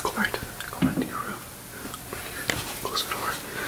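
Hushed whispering, broken up and scattered, with a soft thump about a second in.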